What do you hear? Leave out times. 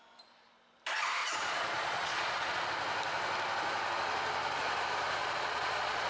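Ignition switched on with a click and a faint hum.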